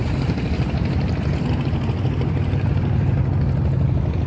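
Small boat engine running steadily: a loud, even low chugging rumble with a fast regular pulse.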